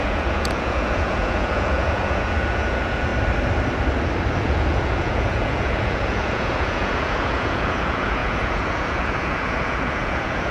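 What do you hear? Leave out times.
Jet airliner engines.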